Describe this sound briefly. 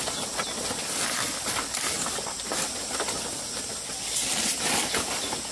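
Scattered sharp clicks and snaps at irregular spacing, with a rustling hiss between them.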